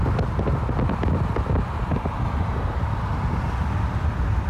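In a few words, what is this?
police siren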